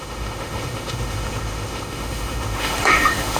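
Thick fish curry bubbling faintly in a metal karahi. About two and a half seconds in, a metal spatula strikes the pan once with a sharp ringing clank, followed by stirring and light sizzling.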